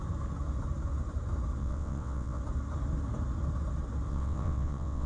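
A 1952 Morris Minor's engine running steadily with road noise as the car drives along, heard from inside the cabin as an even low rumble.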